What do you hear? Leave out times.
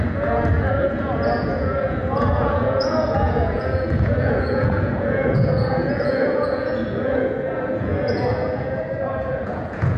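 Basketball game sounds in a gym: a basketball bouncing on the hardwood floor, short high sneaker squeaks, and players' and spectators' voices calling out, all echoing in the large hall.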